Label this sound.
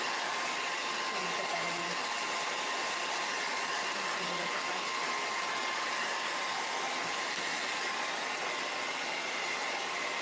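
hair dryer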